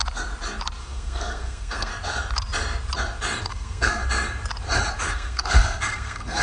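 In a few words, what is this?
breathing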